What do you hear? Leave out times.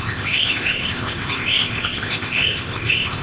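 Steady rain falling, an even hiss.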